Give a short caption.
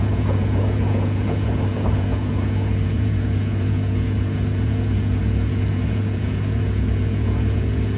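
Bosch Series 6 i-dos front-loading washing machine running mid-wash: a steady motor hum as the drum turns the wet laundry at an even speed.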